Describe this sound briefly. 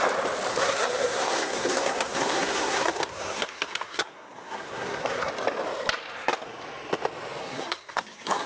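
Skateboard wheels rolling over paving and concrete, a rushing noise that swells and fades, broken by many sharp clacks of the board popping and hitting the ground.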